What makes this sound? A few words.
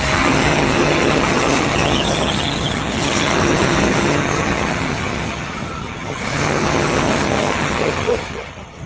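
RC car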